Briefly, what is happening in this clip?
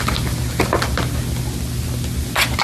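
Kittens scrambling in a cardboard box, their claws and paws scratching and crinkling the cardboard in irregular sharp scrapes and clicks.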